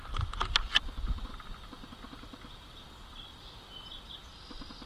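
A quick run of sharp knocks about half a second to half a second in, over a low rumble, then faint high bird calls later on.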